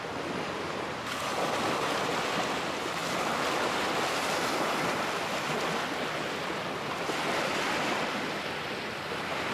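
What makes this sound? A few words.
waves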